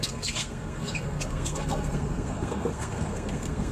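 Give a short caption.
A boat's engine running steadily with a low hum under wind and water noise.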